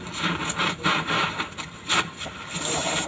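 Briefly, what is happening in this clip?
Welding on a sheet-metal vehicle floor patch: an irregular crackling sizzle.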